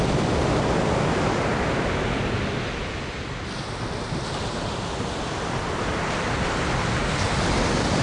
Grève rose, Trégastel, France - Peacefull high tide [Grève rose]
Soirée. Vagues calmes pendant la marée haute.
Evening. Peacefull waves during the high tide.
April 2019.